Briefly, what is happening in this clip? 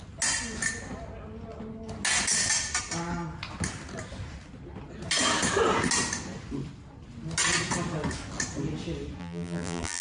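Steel épée blades clashing and scraping against each other in irregular runs of sharp metallic clinks.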